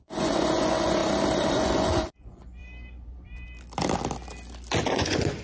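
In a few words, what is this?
chainsaw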